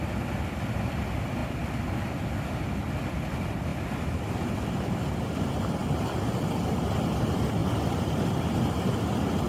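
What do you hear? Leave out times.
Loud, steady rush of fast floodwater pouring over a concrete weir spillway and churning white in the pool at its foot.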